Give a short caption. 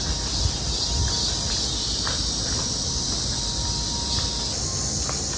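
Cicadas singing: a steady, high-pitched buzzing chorus that carries on without a break.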